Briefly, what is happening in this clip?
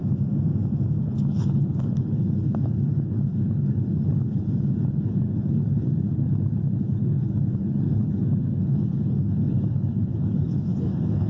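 Steady low rumble of a Boeing 787-9 climbing out after takeoff: engine and airflow noise heard from inside the passenger cabin.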